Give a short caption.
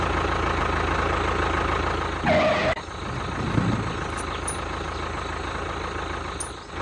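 Tractor engine running steadily at idle.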